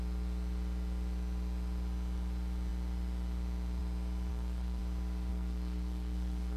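Steady electrical mains hum: a low, unchanging hum with a row of evenly spaced overtones above it.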